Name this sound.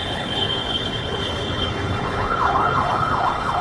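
street traffic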